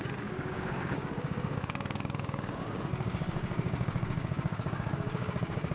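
Go-kart's small engine running during ice karting, a steady rapid throb that grows louder about halfway through.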